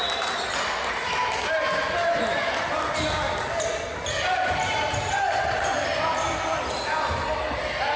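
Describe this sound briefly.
Basketball bouncing and sneakers on a hardwood gym floor under a steady din of spectators' voices, echoing in a large hall.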